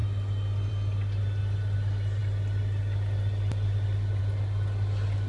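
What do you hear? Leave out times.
Steady low hum of an aquarium pump, with faint steady higher tones above it.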